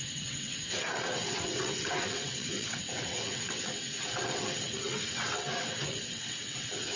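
Wooden spatula stirring milk and sugar in a metal saucepan, scraping and grating over the pan's bottom in quick, irregular strokes that start about half a second in. The sugar has not yet dissolved.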